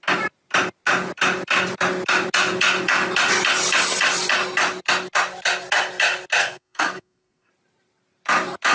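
Rapid hammer blows, about three a second, with a steady ringing note beneath them; they stop for about a second and a half, then start again near the end.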